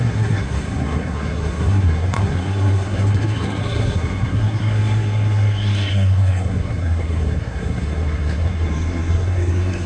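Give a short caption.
Road traffic at a busy city junction: a steady low rumble of motor scooters, motorbikes, cars and buses.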